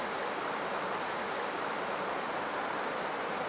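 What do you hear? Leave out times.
Creek water rushing over rocks.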